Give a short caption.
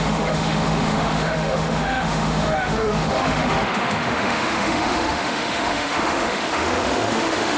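A 1973 John Deere 4630's six-cylinder turbocharged diesel engine running as the tractor is driven.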